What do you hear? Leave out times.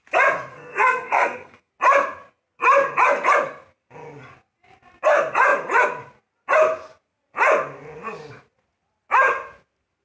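A pet dog barking at a cat through a gate, over and over in runs of several barks.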